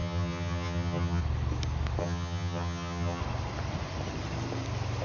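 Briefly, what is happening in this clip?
Subaru Impreza WRX STi (GDB) turbocharged flat-four boxer engine idling steadily.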